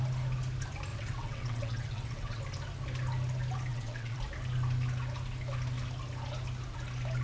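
Garden water fountain trickling and dripping steadily, over a steady low hum.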